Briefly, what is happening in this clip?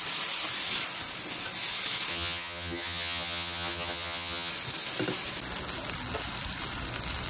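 Diced cucumber, bell peppers and tuna sizzling steadily in a hot stainless steel skillet as they are stirred with a spatula.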